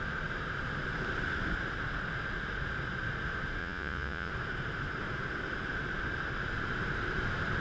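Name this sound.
wind noise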